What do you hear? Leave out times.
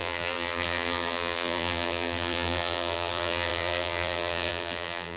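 Shallow pool water sloshing and splashing around a submersible drain pump as it is stirred by hand, agitated to keep the fine silt suspended so the pump can draw it out.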